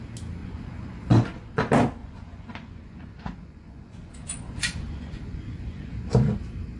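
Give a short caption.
Scattered knocks and clicks of metal parts and hand tools being handled on a wooden workbench while a trailer brake actuator is put back together.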